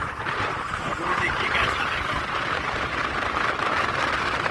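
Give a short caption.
Motorcycle riding along a road: a steady rush of engine, tyre and wind noise.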